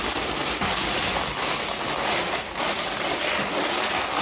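Plastic packet of holographic glitter crinkling and rustling in the hands, a steady run of small crackles as it is handled.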